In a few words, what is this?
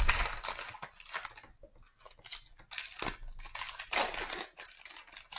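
card pack wrapper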